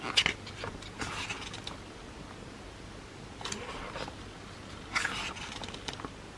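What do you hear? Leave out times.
Pages of a glossy hardcover photobook being turned by hand.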